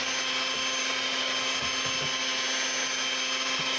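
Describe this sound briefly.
Electric hand mixer running steadily with a constant whine, its beaters churning pound-cake batter of creamed butter, sugar and eggs in a stainless steel bowl.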